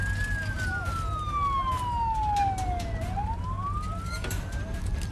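An emergency-vehicle siren wailing in a slow rise and fall: up, a long fall, then up again near the end, over a low rumble and scattered sharp pops and clicks.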